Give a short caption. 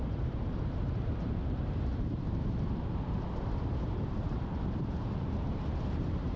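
Steady rumble of a car driving along a road, tyre and engine noise with no breaks.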